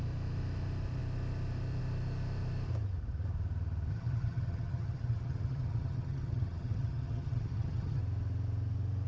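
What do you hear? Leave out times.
Honda motorcycle engine running while riding along at steady speed.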